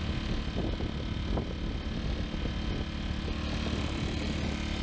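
Dirty Hand Tools 800-watt inverter generator's small engine running steadily with an even hum, freshly cold-started with the choke just taken off. Its sound is not too loud.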